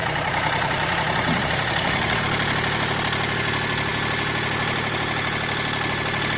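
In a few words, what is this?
tractor engine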